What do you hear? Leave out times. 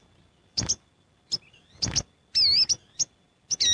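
Olive-backed sunbirds (sogok ontong) calling noisily as a gathered group: rapid runs of sharp, high chirps with brief gaps.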